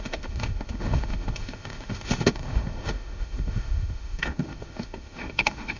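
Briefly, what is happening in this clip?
Scattered sharp clicks and knocks of a hand driver working on the bolts of a steel dash brace and against the plastic trim, while the knee bolster bracing bolts are loosened.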